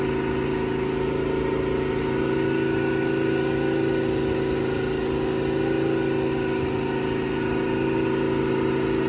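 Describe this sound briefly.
A motor vehicle's engine running steadily.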